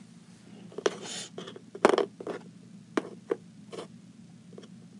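Small plastic toy figures being handled and set down on cardboard: several light clicks and scrapes, the sharpest about two seconds in.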